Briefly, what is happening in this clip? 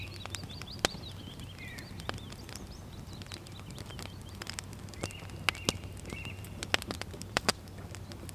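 Campfire of partly damp firewood crackling with irregular sharp snaps and pops. Birds call faintly in the background.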